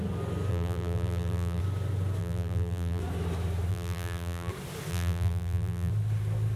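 Motorboat engine running steadily under way while towing, with wind buffeting the microphone and water rushing past. The engine hum dips briefly a little past halfway, then picks up again.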